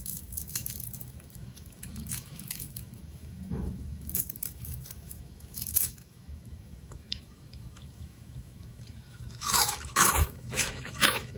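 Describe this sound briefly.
Crispy deep-fried spiral potato being bitten and chewed.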